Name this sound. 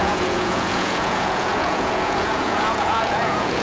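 race car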